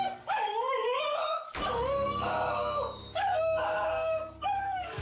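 Cocker spaniel howling in a string of about five wavering, drawn-out cries with short breaks between them: the anxious howl it gives when left alone.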